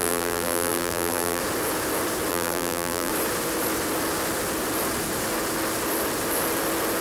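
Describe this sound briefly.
Yamaha R1 inline-four sportbike engine held at high revs near top speed, its note steady under a loud rush of wind noise.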